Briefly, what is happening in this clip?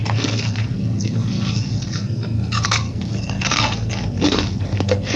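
Someone biting and chewing chunks of ice, a dense run of irregular crackling crunches as the ice breaks between the teeth, over a steady low hum.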